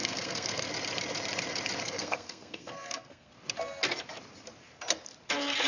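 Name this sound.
sewing machine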